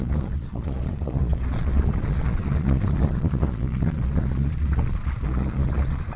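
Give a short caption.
Wind rushing over an action camera's microphone on a mountain bike descending a dirt trail, with a continuous rattle and clatter of tyres and bike over rough ground.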